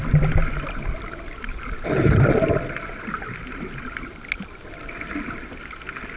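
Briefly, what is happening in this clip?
Underwater sound picked up by a snorkeller's action camera.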